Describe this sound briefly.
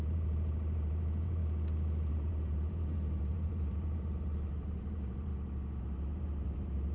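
2002 Dodge Ram 2500's 5.9 Cummins straight-six diesel pulling steadily with a deep drone, heard from inside the cab while driving.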